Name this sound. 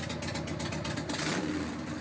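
motorcycle engine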